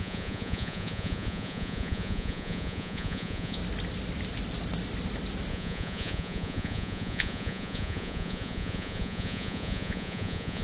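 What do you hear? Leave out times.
Steady rain falling, with many individual drops striking close by as sharp taps scattered throughout and a few louder ones. A faint steady low hum sits underneath.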